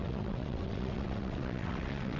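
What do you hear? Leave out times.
Snowmobile engine running hard at a steady high speed, with wind noise, as heard from the rider's seat.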